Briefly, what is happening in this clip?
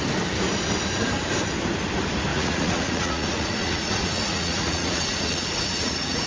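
Freight train of CSX coal hopper cars rolling past, a steady rumble and clatter of steel wheels on rail, with thin high wheel squeal coming and going.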